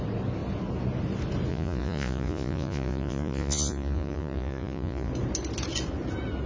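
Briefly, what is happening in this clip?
Kitten meowing faintly while its head is stuck in a metal pipe, with a few sharp metal clicks as tools knock against the pipe.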